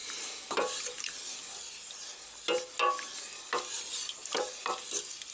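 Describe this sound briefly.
A wooden spoon stirring cherry filling in a stainless steel pot, scraping and knocking irregularly against the pot.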